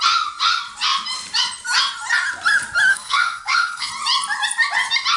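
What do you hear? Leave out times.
A litter of five-week-old Border Collie puppies yapping and whining together.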